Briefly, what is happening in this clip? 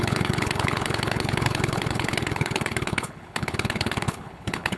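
Bristol Cherub two-cylinder flat-twin aero engine running steadily on the ground, a rapid, even beat of firing pulses, with a few brief gaps in the sound.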